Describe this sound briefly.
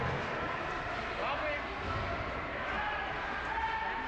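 Indoor ice rink during a youth hockey game: a steady background of overlapping voices, no words clear, with scattered sharp knocks of sticks and puck on the ice and boards.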